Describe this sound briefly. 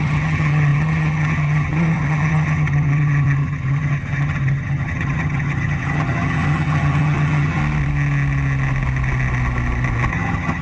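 Racing kart engine running hard at high revs, heard from on board. Its pitch holds fairly level with small steps along the straight.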